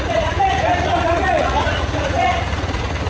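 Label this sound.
crane engine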